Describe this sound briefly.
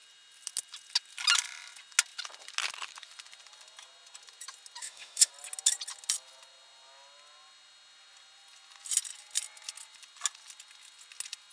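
Plastic parts of a Rec Tek badminton net frame (black base pieces and blue tubing) being handled and fitted together: an irregular run of sharp clicks, knocks and rattles.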